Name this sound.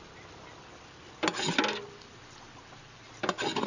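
ladle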